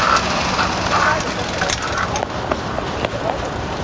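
Voices of people talking in the background, faint and indistinct, with several short sharp clicks in the second half.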